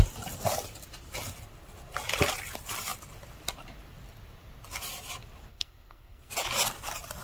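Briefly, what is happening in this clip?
Shredded paper gift-box filler rustling as hands dig through it and lift out small cardboard lipstick cartons.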